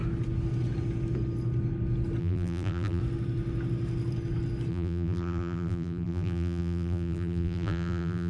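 A boat's engine running steadily with an even, low hum.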